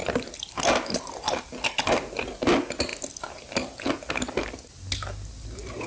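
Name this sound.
chalk chewing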